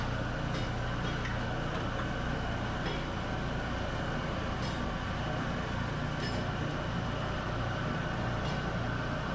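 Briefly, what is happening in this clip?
Commercial gas wok burners running at high flame, a steady, even roar.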